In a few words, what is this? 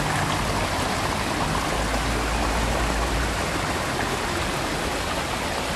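waterfall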